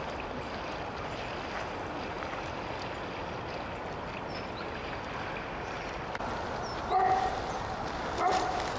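A dog barking about five times in the second half, over a steady background noise.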